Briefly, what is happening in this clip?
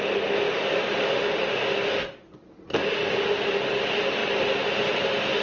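Personal bullet-style blender running, pressed down to blend carrot and beetroot chunks with water.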